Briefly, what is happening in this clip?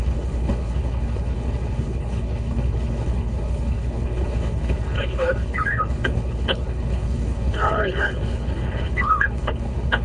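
Cat D11T dozer's diesel engine idling, a steady low drone heard from inside the cab.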